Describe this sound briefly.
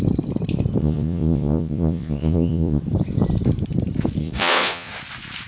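Three single pistol shots fired slowly at distant steel targets.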